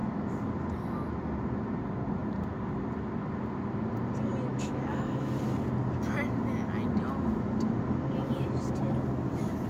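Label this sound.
car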